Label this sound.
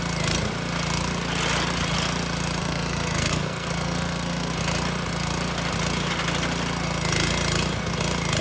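small engine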